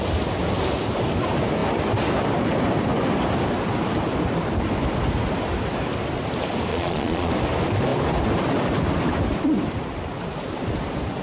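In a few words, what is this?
ocean waves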